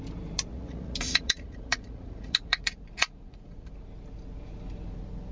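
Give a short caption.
Sharp clicks and taps of fingernails and the tab on an aluminium drink can as it is handled and opened, over a steady low hum inside a car.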